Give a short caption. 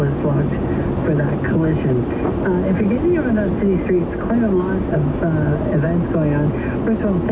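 A voice talking without a break on the car radio, heard inside the car's cabin.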